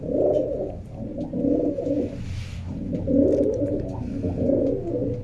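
Pigeon cooing in four low phrases about a second and a half apart, over a steady low hum.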